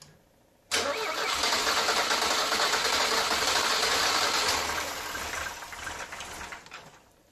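Starter cranking a cold carbureted Mercedes-Benz M102 2.0-litre four-cylinder engine for about six seconds, starting about half a second in and fading away near the end, without the engine catching: with no gas pedal pressed, the mixture is too lean for it to start.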